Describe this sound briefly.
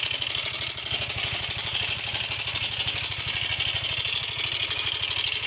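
Yamaha Mio M3 125 scooter engine idling steadily with a rough, harsh mechanical noise: the fault being diagnosed.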